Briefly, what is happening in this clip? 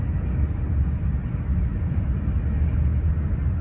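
Steady low rumble of wind buffeting the microphone in the open air by the sea, with no rope strikes or footfalls.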